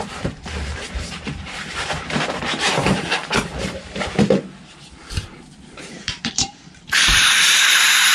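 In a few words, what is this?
airsoft pistol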